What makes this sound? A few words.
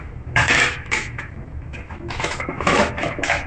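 plastic tub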